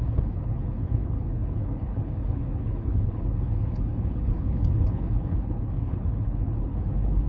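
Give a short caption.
Car driving, heard from inside the cabin: a steady low rumble of engine and tyre noise, with a few small bumps and knocks.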